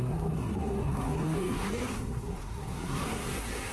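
Twin-turbo Chevrolet Silverado accelerating hard on low boost through a 3-inch exhaust with turbine mufflers, heard from inside the cab. The engine pitch climbs, dips briefly about two seconds in, climbs again, then falls away suddenly as the throttle lifts at the end.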